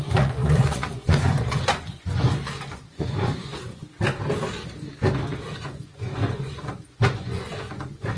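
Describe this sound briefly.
Long wooden paddle beating a thick whipped sugar-and-egg-white halva mixture in a large metal cauldron.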